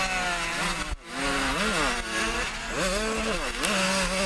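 125cc two-stroke motocross bike engine being ridden hard, revving up and falling off again several times as the throttle is worked. The throttle is chopped sharply for a moment about a second in.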